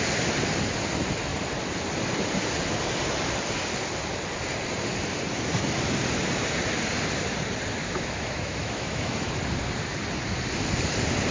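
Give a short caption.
Waves breaking and washing against a rocky shore, mixed with wind blowing across the microphone.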